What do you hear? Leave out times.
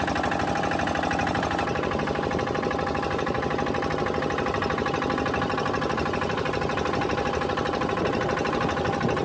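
A small boat's diesel engine running steadily under way, with a fast, even knocking rattle and a steady hum.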